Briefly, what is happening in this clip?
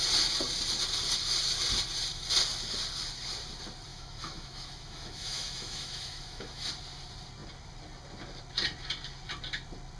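Someone handling things in a kitchen: irregular knocks and clinks, as of dishes, utensils and wooden cabinet doors, over a steady hiss.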